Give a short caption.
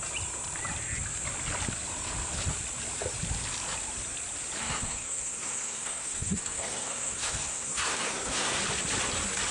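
Ambience of African elephants drinking at a waterhole: water sloshing and splashing, scattered low thuds, over a steady high-pitched drone.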